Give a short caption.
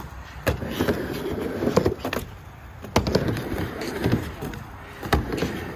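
Skateboards on a mini ramp: wheels rumbling as they roll, with several sharp clacks of boards striking the ramp.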